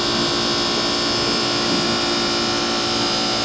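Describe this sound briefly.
Steady drone of running machinery aboard the NASA crawler-transporter, a hum made of many fixed tones over a noisy hiss.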